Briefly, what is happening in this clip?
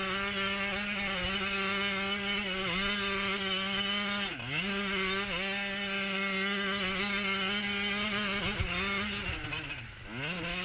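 Dirt bike engine running hard at high revs, heard from the rider's helmet. Its pitch drops sharply and climbs back several times as the throttle is rolled off and opened again.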